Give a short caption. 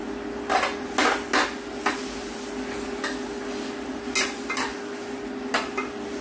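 Metal spoon scraping and knocking against a black pot while kimchi is stir-fried in it: about a dozen sharp, irregular clinks over a steady low hum.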